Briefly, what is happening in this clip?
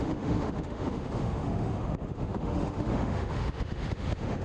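Wind buffeting the microphone of a camera mounted on a hang glider in flight: a loud, continuous, uneven rush of air.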